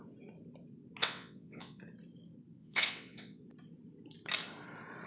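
Three short, sharp clicks, about a second and a half apart, as the plastic case of a Flysky FS-iA10B receiver is pried open with a small tool.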